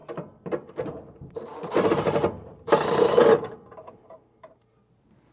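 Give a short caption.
Cordless drill/driver motor running in short bursts on the furnace's sheet-metal cabinet screws.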